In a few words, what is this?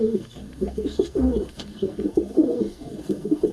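pigeon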